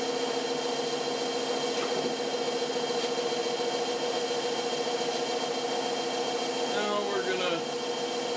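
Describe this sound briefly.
Craftsman wood lathe running at a steady speed with a steady hum, spinning a small cherry workpiece.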